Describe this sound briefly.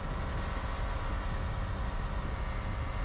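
Suzuki outboard motor running steadily at speed, mixed with a loud rush of wind and water.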